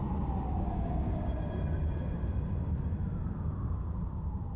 budapest, ferenc körut, police siren
noon at the main ring street of pecs, a police car with siren passing by
international cityscapes and social ambiences